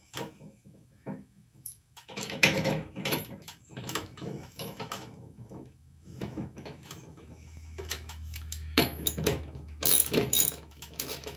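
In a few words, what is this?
drill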